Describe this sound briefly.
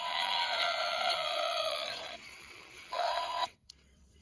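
Battery-powered walking plush elephant toy playing a recorded elephant trumpeting call through its small speaker, repeated in long, wavering calls.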